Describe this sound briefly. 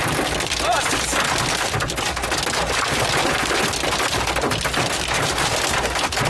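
Hail and heavy rain pelting the vehicle's roof and windshield, heard from inside the cab: a dense, steady drumming made of countless sharp taps.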